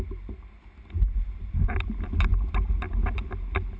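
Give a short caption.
Sea water sloshing and splashing around a kayak, with a deep uneven rumble and frequent sharp splashes.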